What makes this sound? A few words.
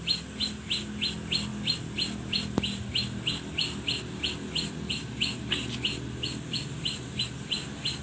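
bird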